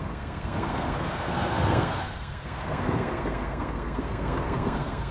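Small ocean surf breaking and washing up the sand, swelling loudest about two seconds in, with wind on the microphone.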